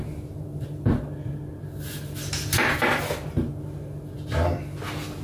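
Kitchen knife cutting through an apple and knocking on a wooden chopping board several times, with a louder pair of knocks about three seconds in.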